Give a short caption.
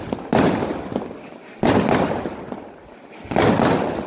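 Aerial firework shells bursting in quick succession during a fireworks display.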